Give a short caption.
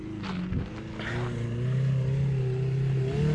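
An off-road truck's engine revving hard on a steep dirt-trail hill climb, its pitch rising and falling as the throttle is worked.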